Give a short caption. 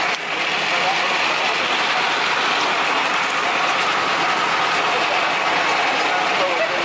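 A motor running steadily, with people talking faintly in the background.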